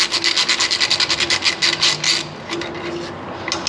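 Fast, rhythmic scraping of a hand tool against metal at a rear diff housing, about eight or nine strokes a second. It stops about two and a half seconds in, leaving a few light clicks.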